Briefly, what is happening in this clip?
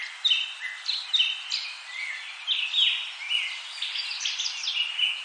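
Many birds chirping and whistling in a dense chorus of short calls.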